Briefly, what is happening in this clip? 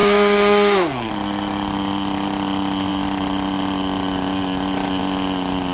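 Small OS 15 FP two-stroke glow engine on a model airplane, swinging an 8×4 propeller, running on the ground.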